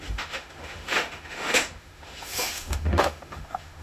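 Blister-carded Hot Wheels die-cast cars being handled and set down on a countertop: a handful of short plastic clicks and taps with light rustling between them.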